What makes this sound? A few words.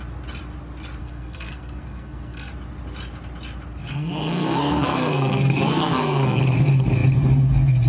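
socket wrench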